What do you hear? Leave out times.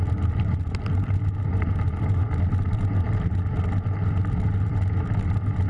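Mountain bike riding a muddy trail, heard through a bike-mounted action camera: a loud, steady low rumble of wind and tyre noise with small rattles and clicks scattered throughout.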